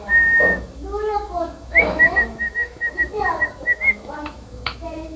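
Cockatiel whistling: a rising whistle held briefly, then after a short pause a quick run of short notes at the same pitch, about five a second, ending in a couple of upward chirps.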